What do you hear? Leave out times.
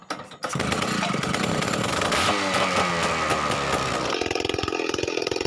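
Stihl 070 two-stroke chainsaw pull-started.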